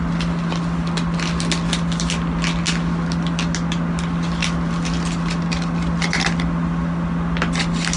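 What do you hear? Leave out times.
Scattered light taps and clicks of fingers on the streaming phone or its stand, close to the microphone, with a steady low hum underneath.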